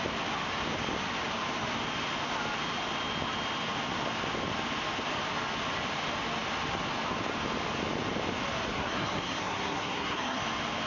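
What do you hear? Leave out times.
Steady engine drone with a few faint steady tones over a constant noisy din.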